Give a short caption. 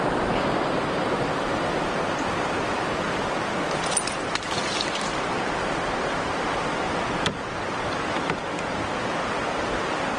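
Steady rush of wind on the microphone and water lapping around a kayak, with a few brief clicks or knocks.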